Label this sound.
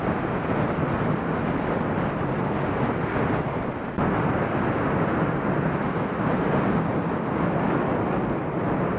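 wind noise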